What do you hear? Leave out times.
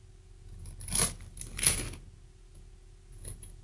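Paper and tape being handled.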